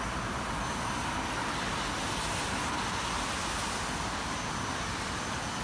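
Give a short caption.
Steady outdoor background noise, an even wash of sound with no distinct events, of the kind made by distant road traffic.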